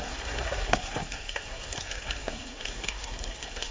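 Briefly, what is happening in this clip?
Underwater crackle heard through a camera's waterproof housing: a dense, irregular patter of small clicks from snapping shrimp over a steady low rumble of moving water.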